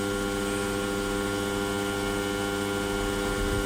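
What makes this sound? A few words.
mains hum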